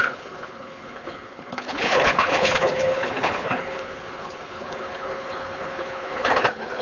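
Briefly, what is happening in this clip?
Tomra T-Series reverse vending machine taking in plastic bottles: several bouts of hollow rattling and clattering as bottles tumble and spin on the feed-chute rollers, over a steady motor hum.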